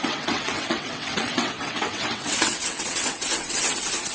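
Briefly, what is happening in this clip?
Paper and polythene kites tied to a ceiling fan's blades flapping and rattling in a fast, even patter as the fan turns slowly, held back by the kites' drag.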